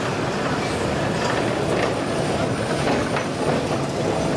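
Historic HTM tram and its trailer car rolling past on a curve: a steady rumble of steel wheels on the rails, with a few faint clicks.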